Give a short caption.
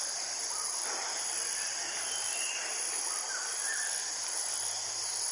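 Steady high-pitched insect chorus.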